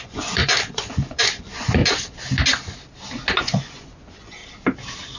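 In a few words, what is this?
knife cutting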